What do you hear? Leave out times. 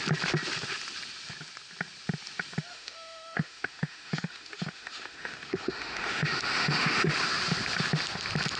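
Wind and snow rushing past a camera riding down a deep-powder slope.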